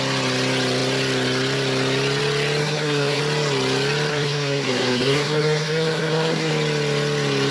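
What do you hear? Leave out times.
Suzuki 4x4's engine running under load in deep mud, its pitch wavering up and down with the throttle.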